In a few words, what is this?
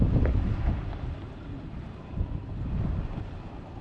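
wind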